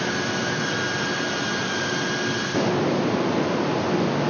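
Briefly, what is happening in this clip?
Loud, steady rushing noise of steel-plant processing machinery.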